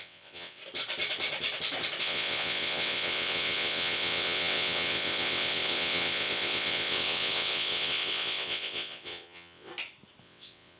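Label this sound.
sewing machine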